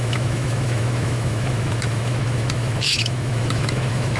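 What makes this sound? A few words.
frying food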